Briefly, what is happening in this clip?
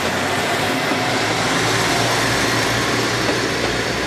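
A multi-car train of JR Tokai diesel railcars (KiHa 40-series and KiHa 11 cars) running past, with engines and wheels on the rails.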